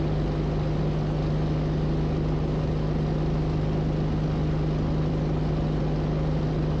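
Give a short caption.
Hummel Ultracruiser light aircraft's engine and propeller running steadily in flight, one constant drone with no change in throttle.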